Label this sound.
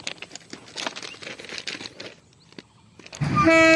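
train horn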